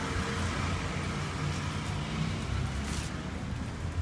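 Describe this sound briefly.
Wind buffeting a phone's microphone while riding a bicycle: a steady, rough low rumble.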